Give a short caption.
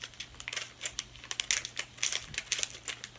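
Foil blind bag crinkling and crackling in short irregular bursts as it is handled and opened by hand.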